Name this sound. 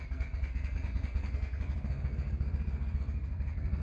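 motorcycle engine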